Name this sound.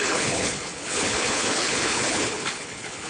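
snack wrapper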